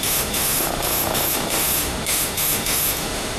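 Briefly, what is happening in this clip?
Airbrush spraying in about ten short bursts of hiss as the trigger is pulsed on and off.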